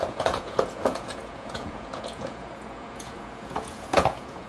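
Close-up eating sounds: wet chewing with scattered clicks and knocks from a fork and a cardboard food box, a louder knock about four seconds in.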